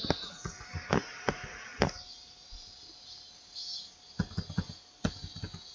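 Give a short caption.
Computer keyboard typing.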